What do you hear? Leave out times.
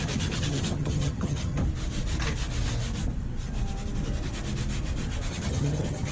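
Shine cloth buffing the toe of a white sneaker: the rag is pulled rapidly back and forth across the shoe in quick rubbing strokes.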